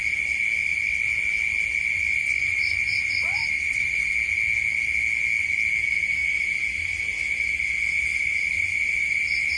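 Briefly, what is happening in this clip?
Night ambience: a steady high-pitched insect drone.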